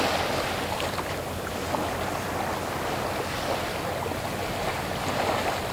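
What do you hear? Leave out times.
Low steady drone of a large container ship passing close by, under repeated surges of wave wash and wind noise on the microphone.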